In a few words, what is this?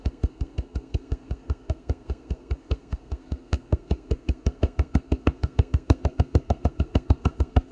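gold pan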